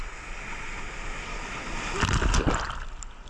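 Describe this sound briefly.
Sea water sloshing and splashing around a camera held at the surface.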